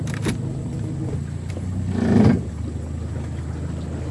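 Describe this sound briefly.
A small motorboat's engine running steadily at low speed, a constant low hum.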